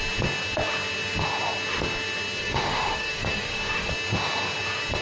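Sleeping pug breathing noisily, a soft snore about every second and a half, over a steady hum and faint irregular clicks.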